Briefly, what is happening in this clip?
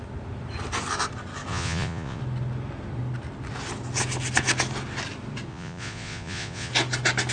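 Pages of a thick paperback manga omnibus being turned and handled with cloth gloves: irregular paper rustles, flicks and soft rubbing, some crisp and sharp.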